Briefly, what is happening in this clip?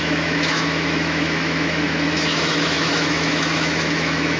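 Compact tractor engine driving a PTO wood chipper, running with a steady drone and hum.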